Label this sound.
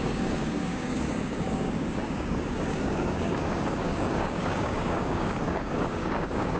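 wind noise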